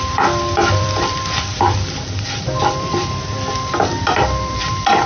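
A spatula stirs and scrapes scrambled eggs frying in oil in a pan, over a light sizzle. The spatula knocks against the pan at irregular moments, with a cluster of three knocks about three and a half seconds in and a loud one about four and a half seconds in.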